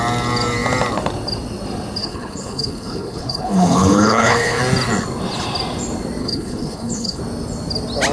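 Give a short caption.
Male tortoise mating calls.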